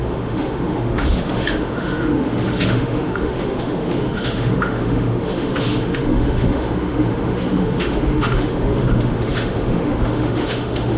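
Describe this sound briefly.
Close-miked eating by hand: chewing, lip-smacking and wet squishing as fingers mix rice with mutton curry.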